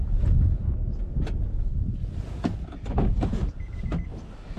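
Scattered clicks, knocks and rustling of a camera being handled inside a car with its door open, over a low rumble. A faint, thin, high beeping tone comes and goes in the second half.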